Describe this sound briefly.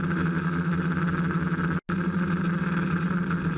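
The diesel engines of a 45-foot Coast Guard Response Boat-Medium running under way. First a steady, fairly quiet hum inside the wheelhouse.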